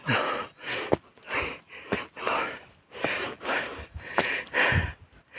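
A person breathing hard and fast while climbing steep concrete steps, with a quick run of short breaths.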